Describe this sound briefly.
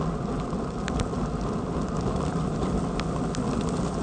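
Bicycle rolling along a wet road, a steady rumble of tyres and wind on the handlebar-mounted microphone, with sparse sharp ticks of hail striking the bike.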